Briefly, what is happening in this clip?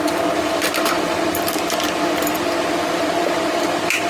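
Pneumatic air drill running in short bursts with a steady high whine and air hiss, match-drilling #41/#42 holes through aluminium elevator stiffeners into the skin.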